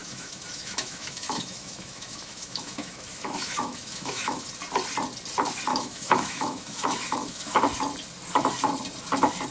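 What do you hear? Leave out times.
Knife peeling and slicing an avocado on a wooden cutting board.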